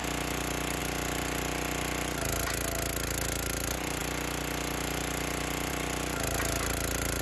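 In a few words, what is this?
log splitter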